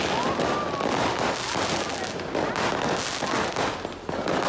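New Year's Eve fireworks going off in dense, irregular bangs and crackles, with a rocket's rising whistle about half a second in.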